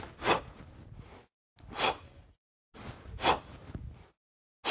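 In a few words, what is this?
breathing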